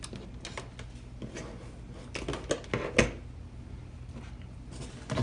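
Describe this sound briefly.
Handling noise from servo leads and a plastic-bottle airframe being worked by hand: scattered small clicks and rustles.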